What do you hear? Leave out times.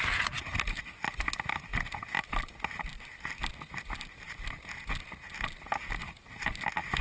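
Footsteps and the rustle of grass and brush against legs and the body-worn camera while walking through tall vegetation.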